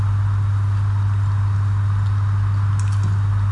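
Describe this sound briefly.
Close-up eating sounds of a person chewing rice and dal by hand: soft wet clicks and smacks scattered irregularly, over a loud steady low hum.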